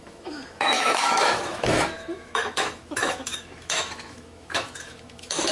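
Stainless steel pots and pans clattering and ringing as a saucepan is pulled out of a pan drawer, then several sharp metal clanks as the pot is handled and set down on the gas stove's grate.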